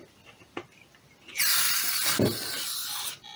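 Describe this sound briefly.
Aerosol can of foam-gun cleaner being screwed onto a polyurethane foam gun's adapter.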